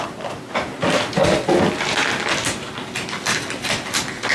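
Plastic lure bags and small cardboard lure boxes being handled on a table: scattered crinkles, rustles and light clicks, with one sharper knock about one and a half seconds in.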